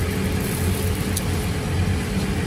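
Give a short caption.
Steady low engine hum.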